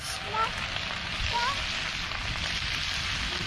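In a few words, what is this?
fowl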